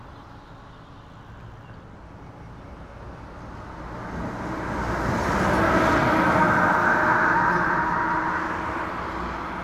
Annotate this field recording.
Traffic Sound, Binaural recordings, Sony PCM D50 +Soundman OKM II